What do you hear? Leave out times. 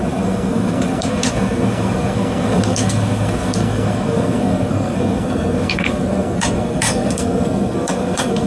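Hand hammer striking red-hot mild-steel tong jaws on a small steel anvil block.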